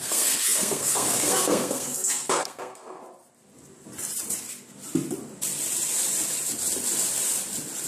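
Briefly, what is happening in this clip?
Plastic wrapping crinkling and rustling as it is pulled off a sandwich maker, with scattered knocks from the appliance being handled.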